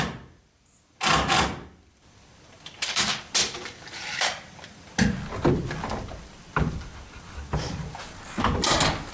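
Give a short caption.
Wooden roof truss being worked into place by hand on the wall plates: an irregular run of knocks and thumps of lumber on lumber.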